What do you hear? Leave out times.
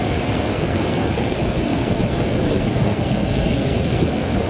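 Steady rush of wind over the microphone of a camera mounted on a hang glider in flight, the noise of the glider's airspeed.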